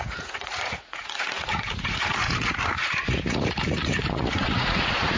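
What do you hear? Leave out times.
Snow hissing and scraping under a person glissading down a steep snowfield.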